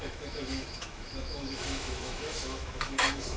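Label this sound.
background chirping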